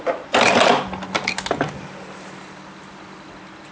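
A short, loud burst of rustling and clattering about half a second in, as stitched fabric is handled and drawn away from a stopped sewing machine, followed by a few light clicks.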